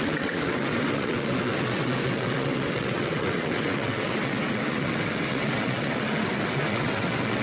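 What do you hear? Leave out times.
Steady roadside street noise, a continuous hiss and rumble of traffic.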